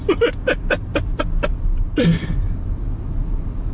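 A man laughing in a quick run of about eight short "ha"s, then a longer breathy laugh a little after two seconds, over the low steady rumble of engine and road noise inside a Bentley Bentayga's cabin.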